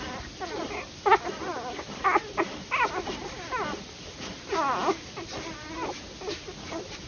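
Five-day-old golden retriever puppies squeaking and whimpering as they nurse: a string of short, high calls that bend up and down, with one longer whine about four and a half seconds in.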